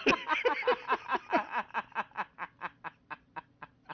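Prolonged, hearty laughter: a rapid run of ha-ha pulses that slows and fades toward the end.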